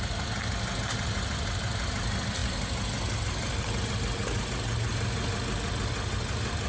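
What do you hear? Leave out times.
2021 Subaru Forester Sport's 2.5-litre flat-four engine idling steadily through an aftermarket dual-chamber exhaust, a low even hum.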